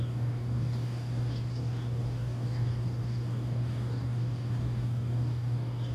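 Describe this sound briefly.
A steady low hum throughout, with birds chirping over it.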